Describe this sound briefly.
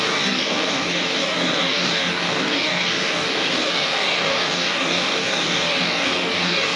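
Steady drone of a running machine with a faint hum.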